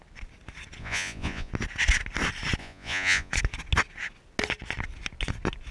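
Handling noise on a tumbling camera: a quick run of knocks, clicks and scraping rustles against the camera housing, with no motor running.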